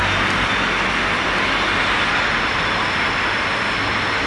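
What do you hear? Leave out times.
Airbus A320-family jet airliner on final approach to land.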